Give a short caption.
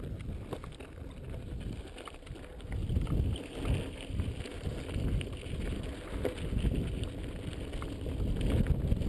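Mountain bike descending a rocky gravel trail: wind rushing over the microphone, with tyres on loose stones and the bike rattling.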